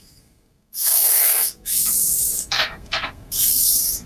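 Felt-tip marker drawing on flip-chart paper: a series of scratchy, hissing strokes, two longer ones followed by a few shorter ones, as the lines of a triangle are drawn.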